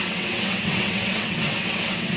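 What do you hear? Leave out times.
Bench cutting machine running with a steady hum and cutting through an aluminium window profile: a rasping cut with a high metallic ring.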